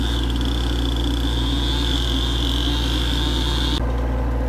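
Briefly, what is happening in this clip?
Chainsaw engine idling with a steady low drone, holding one pitch throughout, with a few short stretches of higher hiss that start and stop abruptly.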